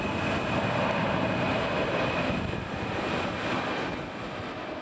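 Jet airliner's twin engines during climb-out after takeoff: a steady rushing noise with a faint high whine, fading near the end.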